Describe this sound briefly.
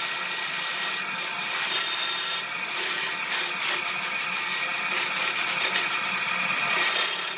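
Turning tool cutting into a large spinning wooden blank on a wood lathe: a steady rough scraping hiss as shavings are peeled off, broken by many brief pauses in the cut.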